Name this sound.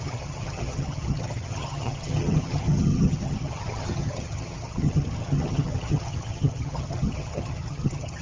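waves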